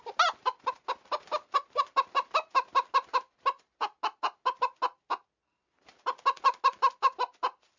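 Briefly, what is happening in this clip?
Chicken clucking in rapid runs of short notes separated by pauses.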